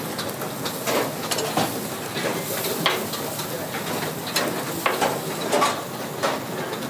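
Chicken breasts sizzling steadily on a hot grill, with scattered clicks and knocks of kitchen utensils.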